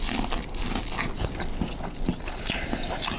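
A person biting kernels off a buttered corn cob and chewing, close to the microphone: a string of short, crunchy clicks.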